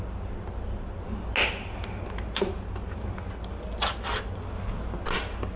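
Sharp clicks and knocks of a white ceramic bowl being handled while meat is mixed in it by a gloved hand. There are about six of them, the loudest about one and a half seconds in and again about five seconds in.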